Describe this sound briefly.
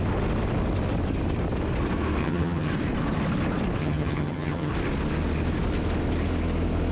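Helix 150 go-kart's 150cc single-cylinder engine running as the kart drives over grass.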